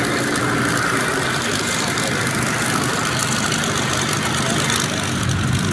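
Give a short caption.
Piston aero engines of WWII propeller fighters running at low taxi power, a Messerschmitt Bf 109 taxiing closest.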